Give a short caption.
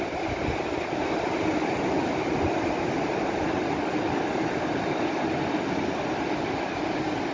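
Steady wash of distant ocean surf with wind gusting on the microphone.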